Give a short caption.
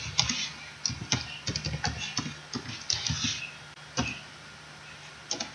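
Typing on a computer keyboard.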